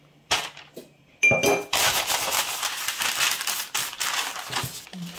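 A short ringing clink, then butter (parchment) paper crinkling and rustling loudly as hands spread and smooth the sheets.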